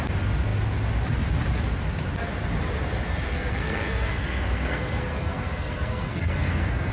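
Steady rumble of street traffic, city street ambience.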